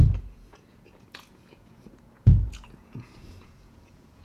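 Two heavy thumps of a hand hitting a thin wall, about two seconds apart, with faint wet chewing smacks between them.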